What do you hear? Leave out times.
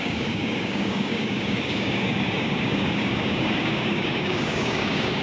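WAP-5 electric locomotive moving along the platform.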